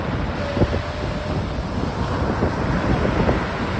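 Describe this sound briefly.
Strong wind buffeting the microphone over surf washing ashore on a choppy sea.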